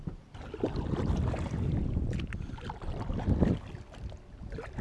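Kayak being launched and paddled: water sloshing and splashing around the hull, with two louder swells and a few knocks, and wind buffeting the microphone.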